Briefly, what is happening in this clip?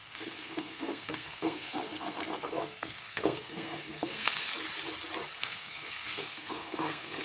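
Wooden slotted spatula stirring and scraping sauce-coated vegetables in a hot wok, with sizzling. Irregular scrapes and one sharp tap come first.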